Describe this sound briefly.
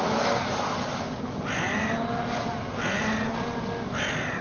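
A crow cawing repeatedly.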